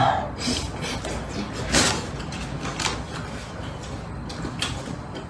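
Close-miked eating sounds: a bite into a fried piece from spicy noodle soup, then chewing, with a loud, sharp, breathy slurp or sniff about two seconds in and a few short clicks later.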